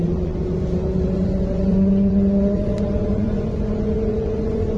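MAZ-105 articulated city bus running along the road, heard from inside the passenger cabin: a steady low rumble with an engine and drivetrain hum that rises slowly in pitch as the bus gathers speed.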